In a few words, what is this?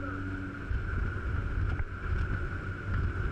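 wind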